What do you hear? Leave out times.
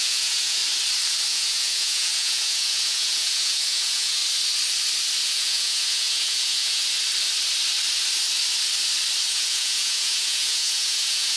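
Chicken pieces frying in a pan, a steady sizzling hiss throughout.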